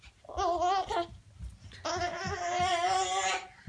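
A toddler girl singing a wordless, wavering chant in two phrases, the second longer and held near one pitch, with a few soft low thumps from her dancing feet.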